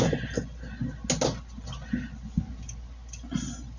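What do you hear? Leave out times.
Pliers tearing the nickel strip off the cells of an LG MH1 lithium battery pack, a run of sharp metal-and-plastic clicks and snaps.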